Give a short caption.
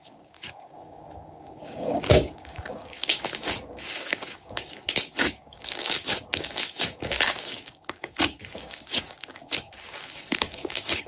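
Glossy slime being squeezed, pressed and poked by hand, making quick irregular sticky clicks and crackling pops.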